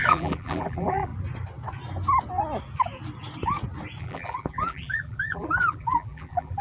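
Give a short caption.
Young puppies, about three weeks old, whining and yelping in many short high cries.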